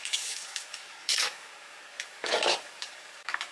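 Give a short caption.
Toiletries handled at a bathroom sink, with rustling and a few sharp clicks and knocks.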